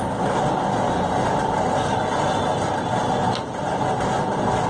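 Steady background hum and rumble, with one sharp click about three and a half seconds in as an oil pastel is picked out of its plastic tray.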